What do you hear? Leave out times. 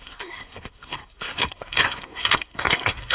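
Loose stones and rock chips clinking and clattering against each other as they are shifted and pulled out by gloved hands.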